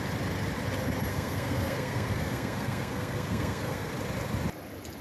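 Steady street noise with a low rumble of road traffic. It drops away abruptly near the end, leaving a quieter hiss and one short click.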